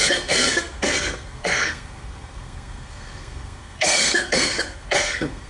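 A woman coughing in two fits: four sharp coughs, then after a pause of about two seconds three more. She has choked on something going down the wrong way.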